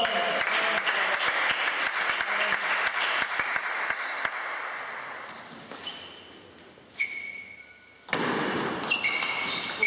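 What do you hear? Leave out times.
Table tennis ball clicking off rackets and bouncing on the table during doubles rallies, amid voices in a large hall.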